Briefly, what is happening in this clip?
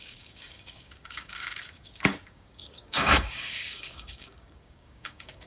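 Dry rice scooped and poured from a small plastic scoop into a fabric-covered shoe, heard as short spells of soft rattling hiss.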